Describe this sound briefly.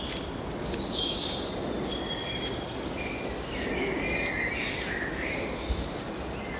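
Birds singing and calling in woodland over a steady low background noise.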